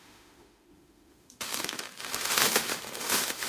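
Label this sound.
plastic bag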